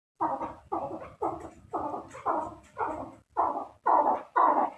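Male chukar partridge (chakor) calling: a run of repeated 'chuk' notes, about two a second, growing louder near the end as the call builds.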